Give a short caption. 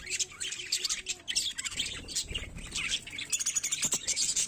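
A flock of budgerigars chattering: many birds calling at once in a continuous stream of short, high chirps and warbles.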